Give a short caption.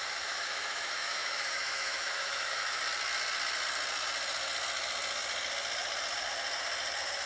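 Tractor-drawn super seeder working through paddy straw.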